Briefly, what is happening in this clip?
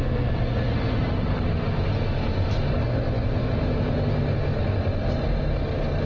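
Volvo B9TL double-decker bus's six-cylinder diesel engine thrashing at road speed, heard from inside the bus as a steady loud drone mixed with road and body noise.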